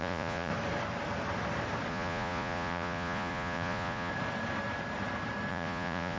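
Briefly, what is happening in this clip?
Fendt IDEAL 9T combine's 564-hp engine and threshing machinery running steadily under load while harvesting corn, with the unloading auger running, a loud even din with a few faint steady whines.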